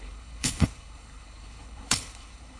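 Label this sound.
tool strikes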